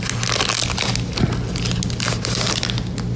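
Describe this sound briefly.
Foil wrapper of a Panini Select baseball card pack crinkling and tearing as it is ripped open, in three crackly bursts with short pauses between.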